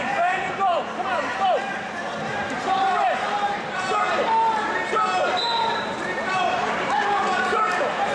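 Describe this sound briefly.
Coaches and spectators shouting over one another in a gym during a wrestling bout, with long rising and falling yells.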